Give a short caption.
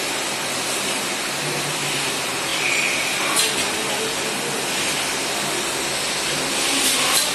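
Versort+ automatic nut thread checking and sorting machine running: a steady mechanical hiss and whir.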